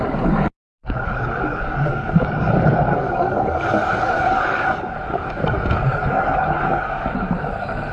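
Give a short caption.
Muffled underwater noise picked up by a diver's camera on the seabed.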